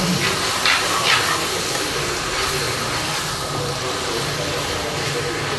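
Steel spoon stirring and scraping chicken pieces around a stainless-steel kadai, with three sharp scrapes in the first second and a half. Under them runs a steady hiss of the food frying in hot oil, with a low hum.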